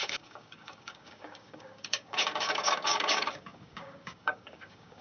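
Ratcheting socket wrench clicking in quick runs, the longest lasting about a second a little after two seconds in, as it turns the mounting nut of a new downstream NOx sensor's control module.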